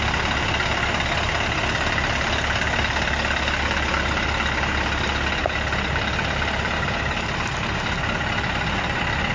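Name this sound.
truck engine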